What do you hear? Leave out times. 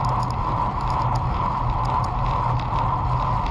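Road bicycle at speed: steady wind and tyre noise.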